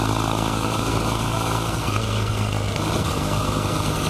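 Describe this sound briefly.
Kawasaki W800 Cafe's air-cooled vertical-twin engine with its 360° crank, running under way with the exhaust pulsing.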